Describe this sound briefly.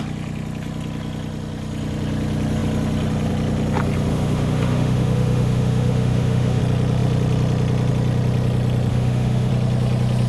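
Yanmar SV15 mini excavator's three-cylinder diesel engine idling steadily, heard close up at the open engine bay.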